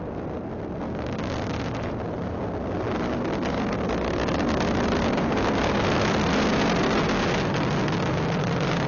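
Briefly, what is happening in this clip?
Atlas V rocket's RD-180 main engine and two solid rocket boosters firing during ascent.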